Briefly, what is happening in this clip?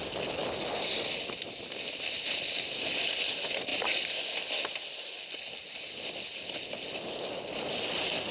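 Mountain bike ridden downhill over a dry, leaf-covered forest trail: the tyres rolling through the leaves, with the bike rattling over bumps and wind rushing over the camera.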